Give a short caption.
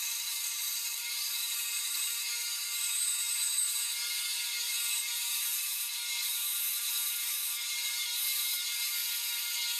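Sandpaper rubbed by hand along a wooden hammer handle: quiet rasping strokes broken by short gaps.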